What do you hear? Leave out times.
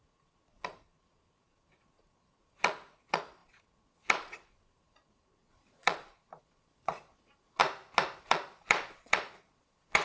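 Chef's knife slicing white button mushrooms on a wooden cutting board.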